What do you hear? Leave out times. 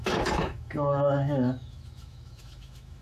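Metal hand tools and steel hub parts clinking and clattering at a bench vise. There are a few light clicks.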